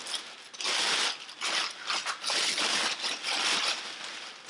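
Thin clear plastic packaging bag crinkling and rustling in several short bursts as it is pulled and shaken off a scooter's handlebars.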